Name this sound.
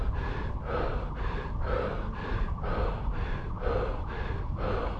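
breathing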